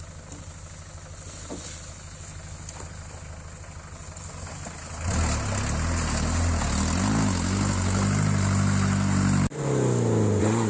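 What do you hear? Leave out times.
Off-road 4x4 engines revving up and down under load as the vehicles push through mud and over rocky ground. The clip has several cuts.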